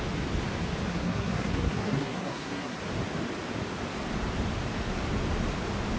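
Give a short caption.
Wind buffeting the microphone in uneven gusts, a low rumble that comes and goes, over a steady loud rushing hiss.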